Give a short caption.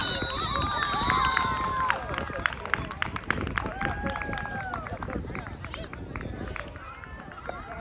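Voices of players, coaches and spectators calling and shouting across an open football field, too distant for words to be made out.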